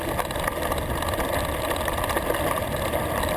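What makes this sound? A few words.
mountain bike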